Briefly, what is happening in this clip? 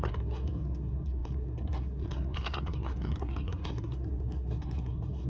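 Blue-and-gold macaw drinking water from a glass, its beak making faint, irregular clicks and taps against the glass, over a steady low hum.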